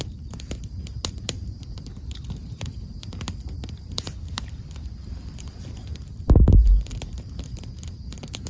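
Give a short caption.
Scattered light clicks and crackles over a low outdoor rumble.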